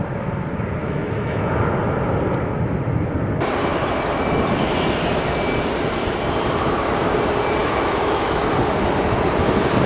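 Boeing 737-400 freighter's CFM56 jet engines running, first as it climbs out after takeoff. Then, after a cut a little under three and a half seconds in, the same aircraft on final approach, its engine rumble carrying a thin steady high whine.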